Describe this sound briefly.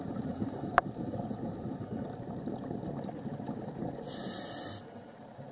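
Scuba diver breathing through a regulator underwater.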